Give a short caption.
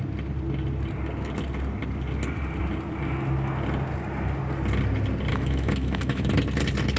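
Steady low rumble heard from a moving open chairlift.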